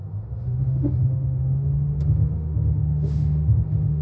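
Toyota Tacoma pickup engine working under load on a steep off-road climb, its note rising and getting louder about half a second in, then holding steady.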